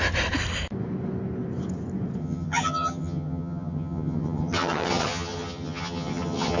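A swimmer breaks the surface of a pool with a loud splash about four and a half seconds in. A few short, high, gliding cries come around it.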